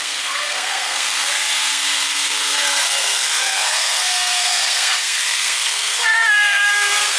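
Hungry kittens meowing for food: several faint meows, then one loud meow about six seconds in. A steady hiss runs underneath.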